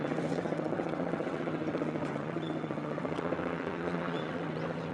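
A steady mechanical drone with a rapid, even flutter, like an engine or rotor heard from afar, with a few faint high chirps over it.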